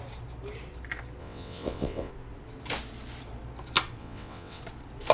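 Kitchen handling noises as shredded mozzarella is worked into stuffed pork chops: three quick soft knocks about two seconds in, then sharp clicks at about four seconds and near the end, over a low steady hum.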